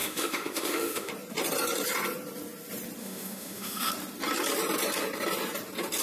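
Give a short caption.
Cockatiel scratching and scuffling in and around a wooden nest box: irregular bouts of scraping and quick clicks of claws and beak on wood.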